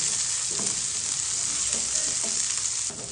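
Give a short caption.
Sliced onions, green chillies and curry leaves sizzling in hot oil in a nonstick frying pan while being stirred with a wooden spatula.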